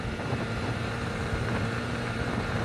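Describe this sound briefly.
A Yamaha motorcycle's engine running at a steady cruise, with wind buffeting on the microphone.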